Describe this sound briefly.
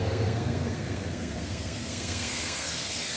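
A GBRf locomotive hauling a railhead treatment train of tank wagons passes through a station.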